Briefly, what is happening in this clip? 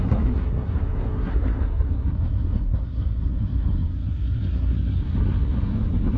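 Motorcycle engine running under way, heavily masked by wind buffeting on the microphone.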